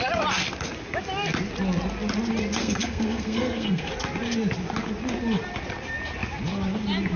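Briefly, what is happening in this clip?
Voices of people talking on the sideline of an outdoor basketball game, with scattered sharp knocks from the ball and players' footsteps on the asphalt court.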